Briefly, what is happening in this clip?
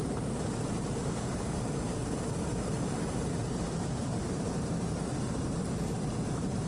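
Boeing 717 jet engines at takeoff thrust, heard from inside the cabin as a steady, unbroken noise with a faint hum, as the airliner lifts off and climbs.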